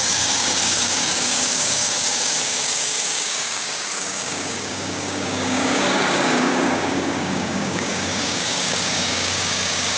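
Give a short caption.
Class 156 diesel multiple unit pulling away and passing close by, its diesel engine running under a steady hiss.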